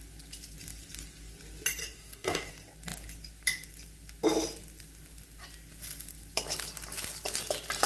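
Raw coconut pieces, green chillies and herbs sizzling in oil in a stainless steel kadai, with a steel spoon scraping and clinking against the pan as it is stirred. The stirring is occasional at first and becomes steady and continuous near the end.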